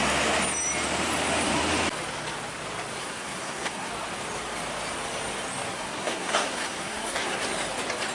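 Heavy dump truck's diesel engine running close by, cutting off abruptly about two seconds in. After that comes quieter, steady road and tyre noise as a box truck rolls over a railway level crossing, with a brief toot about six and a half seconds in.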